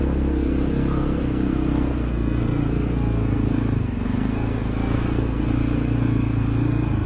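CF Moto 450 ATV's single-cylinder four-stroke engine running steadily at low speed under load as the quad climbs a rocky forest trail.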